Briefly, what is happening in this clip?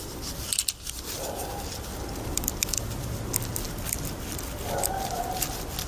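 Snap-off utility knife blade shaving and scraping the wood of a young mulberry trunk in short strokes and clicks, paring smooth a ragged cut left by secateurs.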